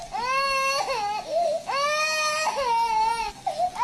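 A series of high, drawn-out crying wails, about five in a row, each held for around half a second to a second, some bending in pitch.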